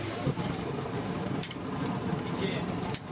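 A metal utensil clinking and scraping on a steel griddle, a few sharp clicks over a steady low hum and background noise.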